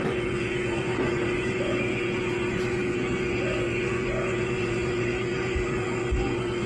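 A steady hum holding one unchanging pitch over an even background hiss, with a few faint clicks.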